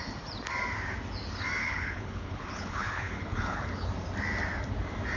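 Crow cawing repeatedly, a string of short, harsh caws about one a second.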